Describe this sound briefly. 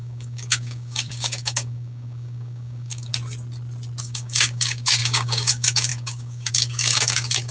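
Foil wrappers of Bowman 1st Edition baseball card packs being torn open and crinkled by hand, in about five bursts of rustling with pauses between. A steady low hum runs underneath.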